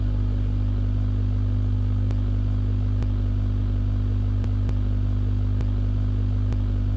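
Guitar amplifier humming with a steady low electrical hum as a cable sits plugged into its input, with a few faint ticks.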